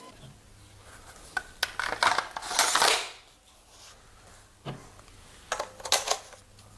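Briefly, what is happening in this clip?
Beretta A400 Xtreme Plus shotgun parts being assembled by hand: a run of metal clicks, knocks and rattles.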